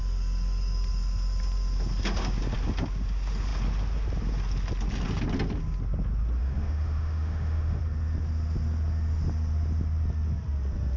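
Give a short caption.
Volvo L60E wheel loader's diesel engine running and revving as the loader works.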